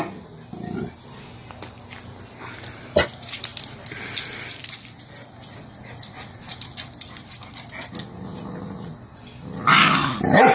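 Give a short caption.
Cane Corso puppies barking and growling at their mother as she corrects them, in short clusters of sharp barks.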